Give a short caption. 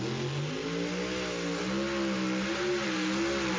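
Pulling truck's supercharged engine revving up from the line and running at high rpm under load while dragging the weight sled.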